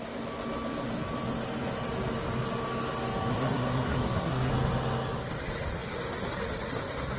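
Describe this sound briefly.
Axial-Flow rotary combine harvesting soybeans: the diesel engine and threshing machinery run at a steady working drone.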